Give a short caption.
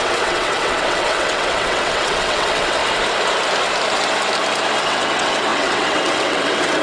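Tolmac MT12 front-mounted potato lifter running under load, a dense mechanical rattle and clatter as its discs and sieve webs carry potatoes and soil, with a steady high whine.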